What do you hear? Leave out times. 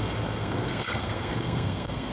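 Newborn kittens nursing at their mother cat: small wet suckling clicks and smacks at irregular moments.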